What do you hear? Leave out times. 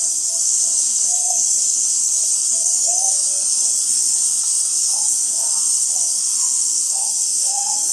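A steady, high-pitched insect chorus of crickets or cicadas runs without a break, with faint voices murmuring underneath.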